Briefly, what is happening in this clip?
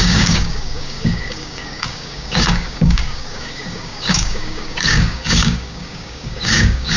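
Cordless drill boring a hole into the side of a Stihl MS201T chainsaw's metal muffler, opening an extra exhaust outlet for a muffler mod.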